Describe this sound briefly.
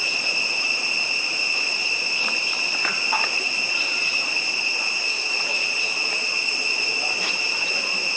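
Steady, high-pitched drone of insects calling without a break, with a few faint clicks now and then.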